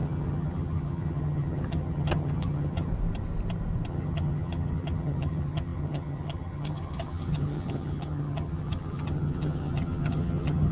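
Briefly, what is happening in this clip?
In-cabin sound of a 2020 Lexus ES 350 at low speed: its 3.5-litre V6 and tyres give a steady low rumble.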